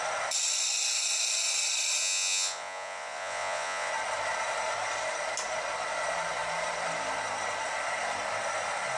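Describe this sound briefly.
Homemade belt-driven end mill and slitting saw sharpener running: a steady whir from its electric motor and grinding wheel.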